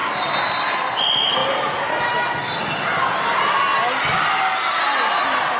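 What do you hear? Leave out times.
Indoor volleyball rally sounds echoing in a large hall: the ball being struck and bounced on the court, short sneaker squeaks on the floor, and a steady babble of voices from players and spectators.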